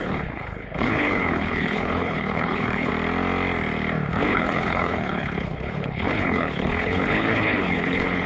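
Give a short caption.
Honda CRF450R's single-cylinder four-stroke engine revving up and down over and over as the dirt bike works through deep snow.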